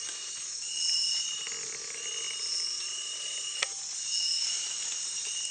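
Night insect chorus of crickets or katydids: high-pitched trills repeating in pulses about a second long over a steady higher hiss. A single sharp click about three and a half seconds in.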